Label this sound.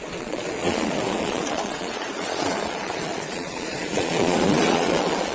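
waves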